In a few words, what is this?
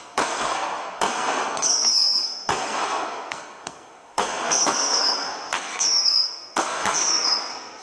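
fireworks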